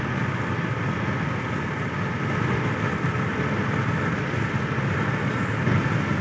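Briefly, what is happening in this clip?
Steady engine and tyre noise of a car cruising at highway speed, heard from inside the cabin.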